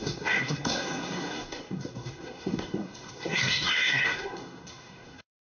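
A pet animal crying out: a short high call about half a second in, then a louder wavering cry lasting under a second near four seconds in, over light knocks and scuffles from the animals playing. The sound cuts off suddenly near the end.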